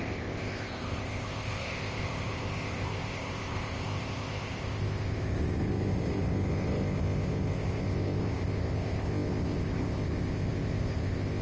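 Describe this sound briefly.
Cessna 162 Skycatcher's four-cylinder Continental O-200 engine and propeller droning steadily in cruise, heard inside the cockpit with airflow noise.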